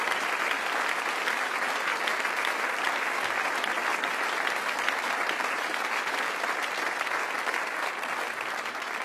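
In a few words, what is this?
applause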